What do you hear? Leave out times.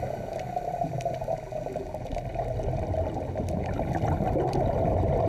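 Muffled underwater sound of scuba diving: a steady water rush with swelling gurgles of a diver's exhaled regulator bubbles.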